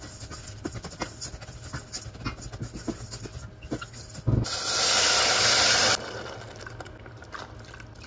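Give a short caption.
Rice toasting in a hot stainless steel pot, scraped and stirred with a spatula, the grains crackling and clicking.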